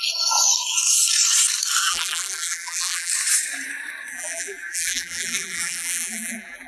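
A paper towel rubbing over the glossy plastic lid of an eyeshadow compact, scrubbing and crinkling, loudest in the first couple of seconds. There are a few light clicks as the compact is handled, and the rubbing fades as the paper towel is pulled away.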